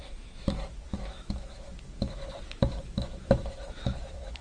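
White marker writing on a blackboard: a run of short, irregular scratchy strokes and taps as a word is written out.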